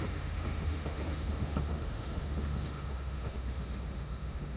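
Black Hills Central 2-6-6-2T Mallet steam locomotive No. 110 moving slowly on the rails: a steady low rumble with steam hiss and a few light clanks and squeaks from the running gear.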